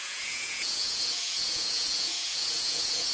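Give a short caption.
Angle grinder grinding the steel edge of a chisel held in a vise: a steady high whine and hiss.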